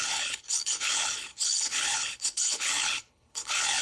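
Round chainsaw file rasping across a chain's cutter tooth in about six steady push strokes, reshaping a tooth that has been damaged by hitting a rock.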